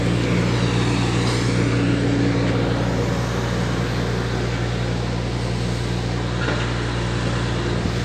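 Steady low mechanical hum under an even wash of outdoor noise, unchanging throughout.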